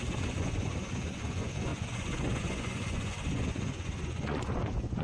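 Wind buffeting the microphone of a camera held on a moving motorcycle, with the engine running underneath as a steady low rumble.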